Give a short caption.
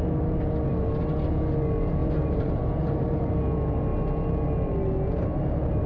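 Virnig disc mulcher spinning, with the carrying machine's engine running under load.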